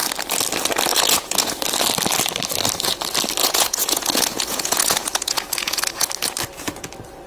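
A thin wrapper crinkling and rustling as hands pull it open to unwrap a small toy, in a dense run of crackles that dies down about six and a half seconds in.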